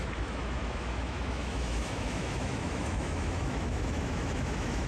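Wind buffeting the microphone with a heavy low rumble over a steady hiss of street and traffic noise, slowly growing louder.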